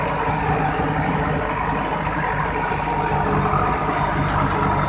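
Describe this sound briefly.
Diesel engine of a backhoe loader running steadily under load while it demolishes brick walls.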